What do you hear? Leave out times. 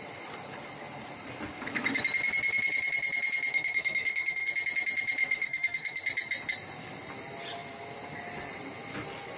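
Evening cicada (higurashi) calling.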